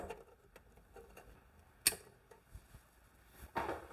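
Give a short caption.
Plastic clicks and clacks of Schneider IKQ RCBOs being handled and snapped onto a distribution board's DIN rail.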